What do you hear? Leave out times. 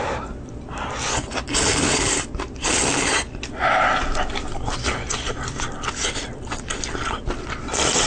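A person chewing food close to a microphone.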